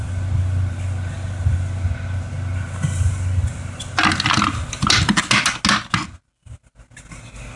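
Clear plastic cover of a fused battery bus bar handled and fitted back into place: a quick run of plastic clicks and rattles about three and a half seconds in, lasting about two seconds, over a steady low hum.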